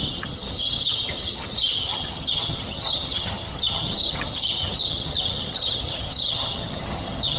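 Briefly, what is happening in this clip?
Small birds chirping continuously, over the rhythmic footfalls of a ridden horse moving on arena sand.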